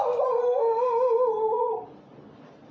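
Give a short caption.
A dog howling and whining.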